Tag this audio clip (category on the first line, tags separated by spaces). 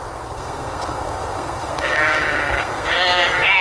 Sound effects > Animals
field-recording skyline city park